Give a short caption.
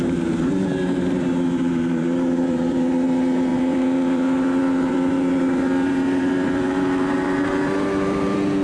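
2012 Triumph Daytona 675R's three-cylinder engine at full race pace.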